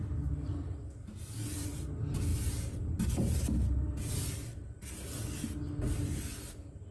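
Paintbrush bristles swept across the flat panel of a white laminated bookshelf, about seven short swishing strokes roughly one a second, starting about one and a half seconds in. A brief squeak sounds around three and a half seconds in.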